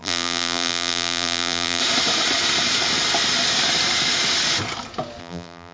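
Kitchen tap running into a pot in a stainless steel sink, starting about half a second in and shutting off a second or so before the end. A couple of light knocks follow as the pot is handled.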